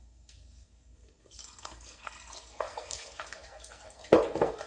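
Wooden spoon stirring thick cheese sauce in a saucepan: faint wet squelching after a quiet first second or so, with one louder knock of the spoon against the pot a little over four seconds in.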